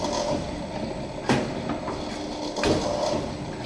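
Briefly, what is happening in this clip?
High-speed compressed dry-ration bar press running. It makes a steady mechanical hum.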